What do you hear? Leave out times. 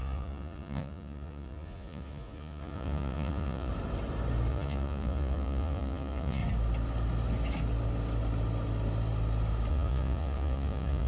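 Diesel engine of a farm tractor running steadily under load as it hauls a trailer heaped with soil up a dirt track, with a few sharp clatters scattered through.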